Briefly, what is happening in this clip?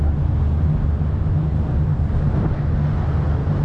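Boat engine running steadily with a low, even hum, with wind buffeting the microphone.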